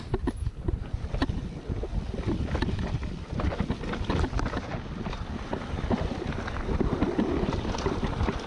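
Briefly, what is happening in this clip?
Mountain bike descending a rocky dirt trail at speed: tyres rolling and crunching over dirt and stones, with the bike rattling and knocking continuously over the bumps. Wind rushes over the action camera's microphone.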